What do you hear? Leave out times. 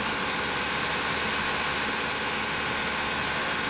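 Motorboat under way: a steady engine hum under the rushing and churning of water along the hull and wake.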